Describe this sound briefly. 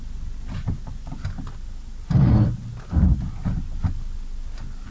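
Opel Vectra's engine idling, a steady low rumble heard inside the cabin.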